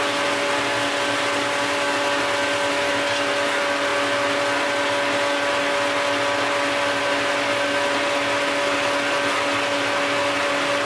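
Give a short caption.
A pan simmering with an even hiss and a couple of clicks.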